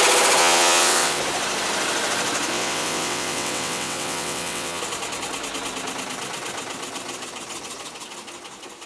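Hitachi BeatWash top-loading washing machine making a loud grinding drone from a failed clutch, blamed on overloading with laundry. The drone drops off sharply about one and a half seconds in, leaving a fast, even rattle that fades steadily.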